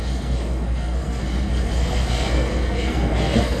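Steady rumble of a moving NJ Transit commuter train, heard from inside the passenger car.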